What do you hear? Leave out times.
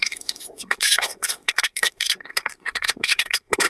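A metal tool clicking, knocking and scraping at the seam of a ceiling fan's motor housing as the two halves are pried apart.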